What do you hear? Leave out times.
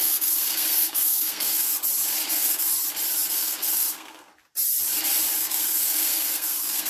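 Airless paint sprayer spraying paint in a steady hiss, cutting out briefly several times as the gun stops.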